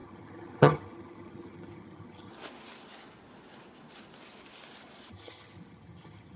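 A sharp knock about half a second in, a plastic bottle of nail polish remover set down on the wooden workbench. Then the faint rubbing and rustle of a rag wiping the steel drill-chuck arbour clean, with a couple of light clicks.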